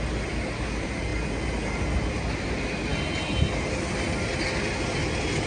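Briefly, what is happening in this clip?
Steady airport apron noise: the continuous hum and rumble of airliners and ground equipment at the gates, with faint intermittent beeping tones and a couple of sharp clicks.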